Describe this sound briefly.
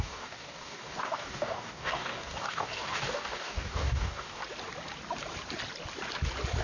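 A dog wading and swimming in a shallow river, its paddling making irregular splashing and sloshing of water, with the rustle of tall grass at times.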